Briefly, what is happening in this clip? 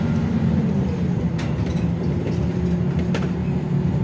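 Inside a moving city bus: its engine running with a steady drone that shifts up and down in pitch as it accelerates and changes gear, with scattered clicks and knocks from the rattling cabin.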